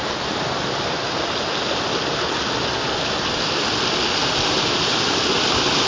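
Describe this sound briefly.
River rapids spilling over a rock ledge.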